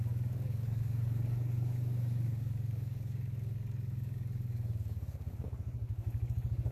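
2018 Polaris Sportsman 570 Touring ATV's single-cylinder four-stroke engine running as it rides along a trail. The engine eases off a little past halfway and picks up again near the end.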